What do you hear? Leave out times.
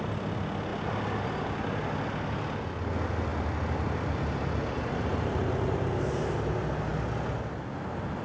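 Road traffic: cars and trucks driving past on a busy road, a steady rush of tyres and engine hum.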